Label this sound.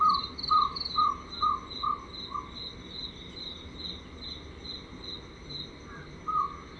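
owlet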